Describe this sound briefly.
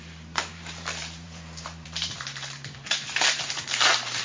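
Foil booster-pack wrapper crinkling and crumpling in the hand, with trading cards rustling.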